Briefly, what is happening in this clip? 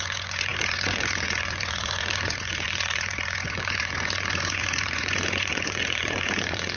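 Farmall 300 tractor engine running steadily under load while pulling a disc harrow and quack digger.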